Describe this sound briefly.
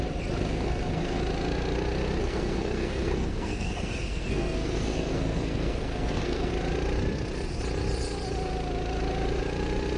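A go-kart driven hard around a track, heard onboard. Its motor note climbs on the straights and drops into the corners, over a steady low rumble.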